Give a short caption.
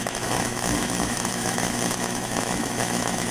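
A steady hum.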